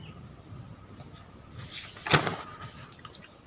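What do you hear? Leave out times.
Paper pages being handled and turned.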